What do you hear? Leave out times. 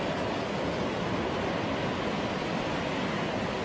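Burning blowout at a drilling rig: gas and flame jetting from the wellhead with a loud, steady rushing roar.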